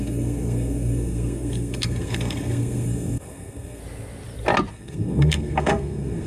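Baitcasting reel being wound in at a steady pace, a steady mechanical whir that stops abruptly about three and a half seconds in, followed by a few sharp clicks from handling the reel.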